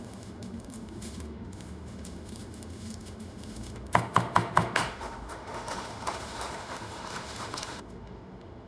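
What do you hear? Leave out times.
Thin plastic bag rustling and crinkling as a plastic cup of iced drink is unwrapped and handled.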